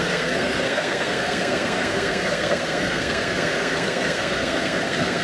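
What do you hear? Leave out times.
Small waterfall pouring over rocks into a shallow pool: a steady rush of splashing water.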